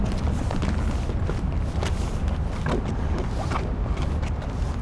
Soundscapes > Indoors
Inside Niemeyer's Dome (Tripoli - Lebanon)
Recorded in Tripoli (Lebanon). 2016. Sony PCM D50 <3
ambient, creepy, experimental, Niemeyer, voice, weird